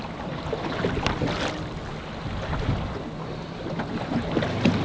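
Wind buffeting the microphone over choppy sea water lapping around a small open boat, a steady noise with scattered small knocks.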